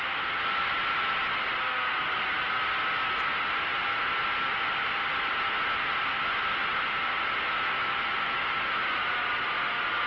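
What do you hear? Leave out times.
Model airplane's motor and propeller running steadily with a high whine, heard from the onboard camera over loud wind rush.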